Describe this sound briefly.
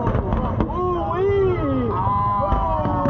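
Fireworks bursting in a continuous low rumble with occasional sharp cracks, mixed with the overlapping voices of people watching.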